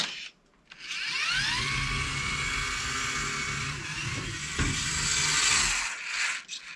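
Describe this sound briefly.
Small plastic clicks and knocks from a motorized LEGO Technic garbage truck's mechanism.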